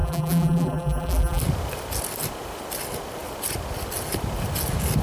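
Custom bushcraft knife blade shaving curls off a wooden stick: repeated short, crisp scraping strokes, about two a second.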